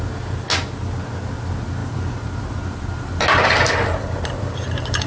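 Hand work on metal parts: a single click about half a second in and a short scrape around three seconds in, with a few faint ticks after, over a steady low hum.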